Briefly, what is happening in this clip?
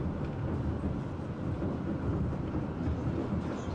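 Tram running along the track, heard from inside the passenger cabin: a steady rumble of steel wheels on rails, with occasional clacks and knocks from the track.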